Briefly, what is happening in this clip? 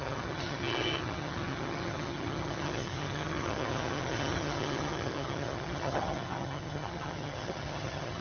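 Caterpillar 6015B hydraulic mining excavator's diesel engine running steadily under load while it digs and swings rock.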